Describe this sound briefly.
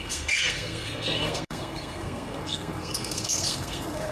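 Caged lovebirds chattering with shrill, screechy calls.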